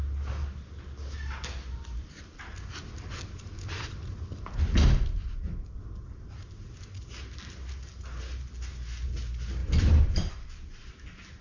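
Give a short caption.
A dog searching along a line of small metal buckets on a concrete floor: scattered light ticks and clinks.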